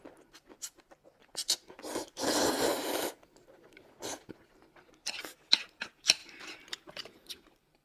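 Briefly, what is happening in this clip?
Food and tableware being handled at a table: a run of short clicks and scrapes.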